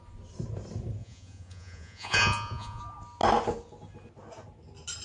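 Two sharp metal clinks about a second apart, the first leaving a brief ringing: a stainless steel saucepan knocked against a stainless steel mixing bowl and set down after pouring flour.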